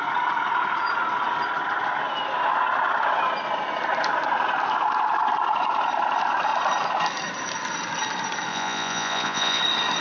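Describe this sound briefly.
Bachmann Class 37 model locomotive's factory DCC sound decoder playing a Class 37 diesel engine sound through an upgraded top speaker and the original megabass speaker as the loco runs past with wagons.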